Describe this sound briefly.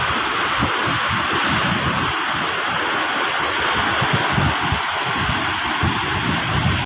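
Steady wash of shallow sea water and surf, with wind gusting on the microphone.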